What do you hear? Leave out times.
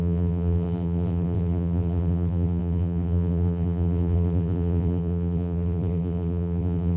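Steady cabin noise of an Embraer E175 climbing after takeoff: its General Electric CF34-8E turbofan engines and the rushing air make a loud, even low rumble, with one steady hum held above it.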